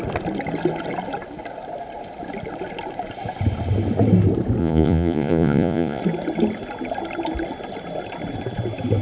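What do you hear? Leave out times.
Scuba regulator exhalation.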